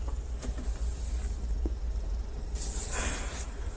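A person exhaling in one long breathy hiss lasting about a second, starting near three seconds in, after a few faint clicks. A low steady hum runs underneath.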